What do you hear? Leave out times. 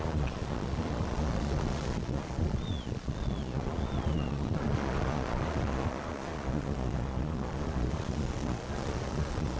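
Strong wind buffeting the microphone over a choppy sea with waves washing, a loud, uneven rumble.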